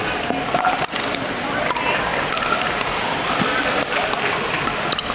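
Pickleball paddles striking the hard plastic ball during play: a string of short, sharp pocks at irregular intervals, over background chatter.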